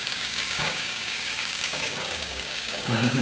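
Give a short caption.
Burritos frying in oil on an electric griddle, a steady sizzle.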